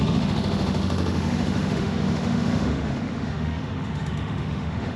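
Bagger motorcycle engine running as the bike rides away, its sound fading over the last couple of seconds.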